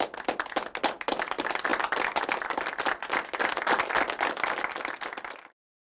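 A group of people clapping: the claps thicken into dense, steady applause and then stop abruptly near the end.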